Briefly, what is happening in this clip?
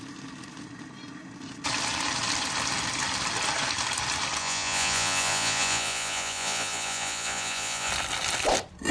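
Dumplings frying in oil and flour-water batter in a lidded pan.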